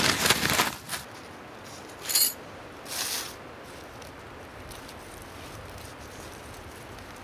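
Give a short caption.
Scattered handling noises.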